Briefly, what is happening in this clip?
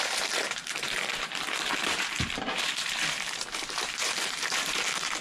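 Plastic packaging crinkling as a small vinyl figure is unwrapped from a black plastic bag and clear plastic wrap, with a few sharper crackles along the way.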